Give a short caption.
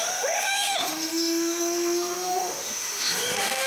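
Spotted hyenas calling at a kill.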